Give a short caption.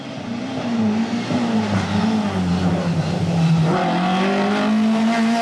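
Hill-climb race car engine at full throttle, its pitch climbing and dropping back at each gear change as it accelerates uphill.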